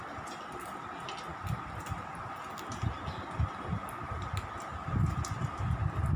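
Two rabbits nibbling popcorn from a steel plate: faint scattered crunching clicks over a steady hum, with dull low thumps that come thicker about five seconds in.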